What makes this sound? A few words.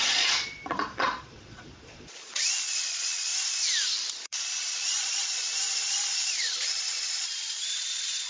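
angle grinder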